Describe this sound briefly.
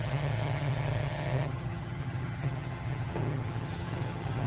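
Diesel engine of a long-reach Hitachi Zaxis excavator on a pontoon barge running steadily, a low drone with a higher whine that comes and goes several times as it works.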